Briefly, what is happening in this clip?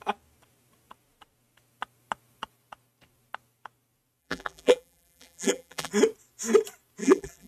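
A man laughing hard and breathlessly: a string of short, hiccup-like gasps and squeaks.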